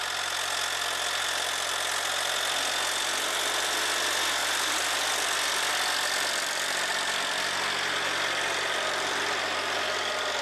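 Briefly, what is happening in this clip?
Engine of a small Scout tractor running steadily as it pulls a plough through grassy soil.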